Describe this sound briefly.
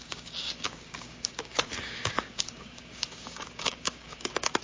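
Clear soft plastic card sleeves crinkling and trading cards scraping as cards are slid into them: a steady run of faint, irregular rustles and small clicks.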